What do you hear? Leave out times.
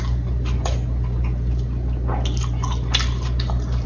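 A person chewing a mouthful of McDonald's Prosperity burger with the mouth closed: irregular wet clicks and soft crunches over a steady low hum.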